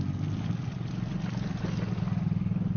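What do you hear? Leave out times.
Diesel-electric locomotive engine running as the train approaches.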